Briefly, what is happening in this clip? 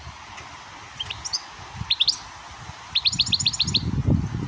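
Goldfinch 'switty' calls.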